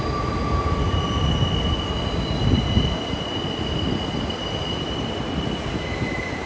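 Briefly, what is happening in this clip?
Train running along the track with a heavy rumble, and long, steady high-pitched squeals of metal wheels on the rails.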